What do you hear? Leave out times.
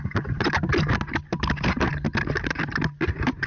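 Shallow seawater splashing and sloshing right at the microphone as it is carried through the water by someone wading, many quick splashes in a row, with a steady low hum underneath.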